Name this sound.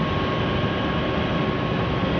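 jet engine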